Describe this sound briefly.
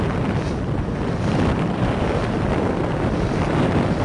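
Loud, steady wind buffeting the microphone aboard a sailing yacht under way.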